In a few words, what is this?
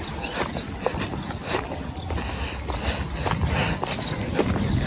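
footsteps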